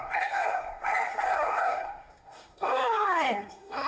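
A pet dog barking a few times, then one long call that falls in pitch near the end.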